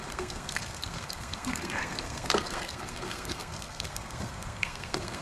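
Hot oil sizzling in a small pot of frying fries over a wood campfire, with scattered sharp pops and crackles.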